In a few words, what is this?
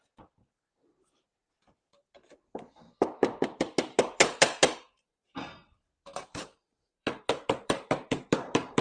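lead dresser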